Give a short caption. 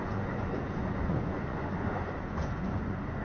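Steady running noise heard inside an electric train moving at speed: a continuous low rumble of the wheels on the rails with a faint steady whine, swelling briefly a couple of times.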